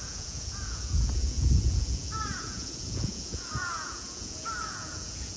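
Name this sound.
crow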